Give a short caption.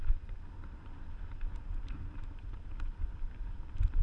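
Mountain bike riding a dirt singletrack, heard from a camera on the bike or rider.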